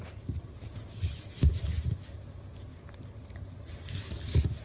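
Corgi puppy scuffling on the floor as it tugs and chews a rubber-and-rope toy: irregular soft thumps and rustling, the strongest thump about one and a half seconds in.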